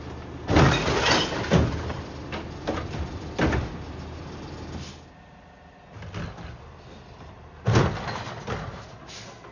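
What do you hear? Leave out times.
A garbage truck's Curotto-Can automated arm dumps a wheeled cart into the can, with a series of loud clanks and bangs as the cart is tipped, shaken and set back down. The truck's engine runs underneath.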